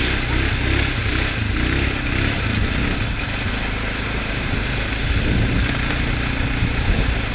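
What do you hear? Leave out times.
Suzuki KingQuad ATV engine running steadily under way.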